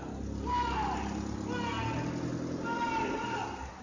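Indistinct voices over a steady low rumble of a vehicle engine or traffic.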